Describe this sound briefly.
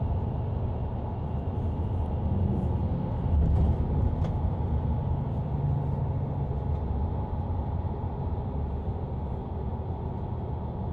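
Mercedes-Benz Citaro C2 LE bus under way, heard inside the cabin from the rear seats: steady engine drone and road noise from the ZF EcoLife automatic drivetrain.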